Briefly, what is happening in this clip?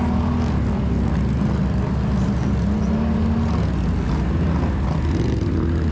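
ATV engine running loud and revving, its pitch rising and falling over a steady low rumble.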